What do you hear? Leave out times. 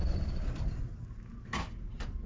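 A vehicle engine running and drawing closer.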